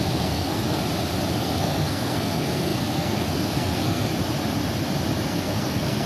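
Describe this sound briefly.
Kern River floodwater, swollen by storm runoff, rushing over a low concrete weir and churning into whitewater: a loud, steady rush of water.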